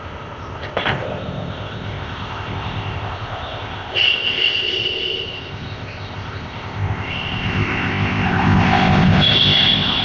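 Road traffic: a horn toots briefly about three and a half seconds in, then a vehicle approaches and passes, loudest near the end, with another horn toot at its peak. A sharp click about half a second in.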